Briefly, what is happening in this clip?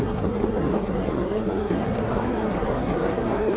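Motorcycle engine running at a steady cruise.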